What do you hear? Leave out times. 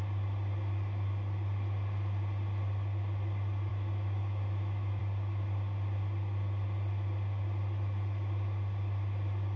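Steady drone of a Beechcraft King Air 350's twin PT6A turboprops heard inside the cockpit in flight, dominated by a loud low propeller hum.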